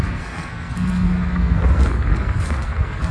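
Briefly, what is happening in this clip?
Road traffic passing on a nearby highway: a low rumble with a steady engine hum through most of the clip and tyre hiss that swells and fades, with a few small clicks.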